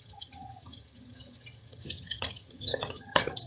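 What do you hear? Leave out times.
Thinly sliced beef sirloin frying in oil in a metal wok, sizzling with a steady spitting crackle and many small irregular pops.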